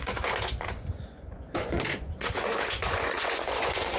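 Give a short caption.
Plastic action-figure packaging handled at length, rustling with many quick clicks and snaps, as a figure is worked free of its bands and packing.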